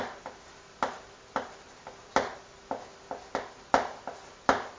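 Chalk tapping and scratching on a chalkboard while numbers and letters are written: a string of short, sharp taps, irregular at about three a second.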